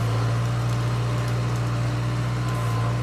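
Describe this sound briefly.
An old Komatsu bulldozer's diesel engine running steadily as the dozer works through the woods, heard from the operator's seat. It holds a strong, even low drone, and its note dips briefly now and then.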